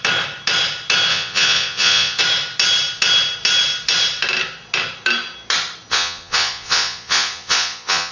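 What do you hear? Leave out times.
Blacksmith's hand hammer striking red-hot iron on an anvil, spreading the metal out to form the socket of a needle bodkin arrowhead. Scattered blows early on.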